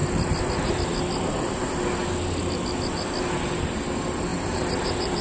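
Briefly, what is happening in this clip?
Grass insects calling: one keeps up a steady high trill.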